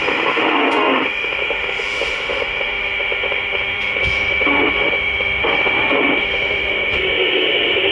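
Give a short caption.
Radio receiver in FM mode, its speaker playing an unidentified 64 MHz transmission.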